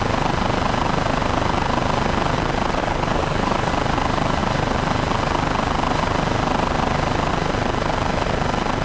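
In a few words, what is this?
background noise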